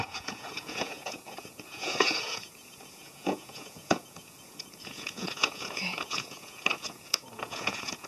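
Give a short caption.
A cardboard model-kit box and its clear plastic parts tray being handled, giving scattered clicks, taps and scrapes.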